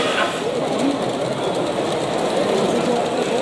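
A steady babble of many people talking in a crowded exhibition hall, with an H0 model train of hopper wagons running along the track underneath it.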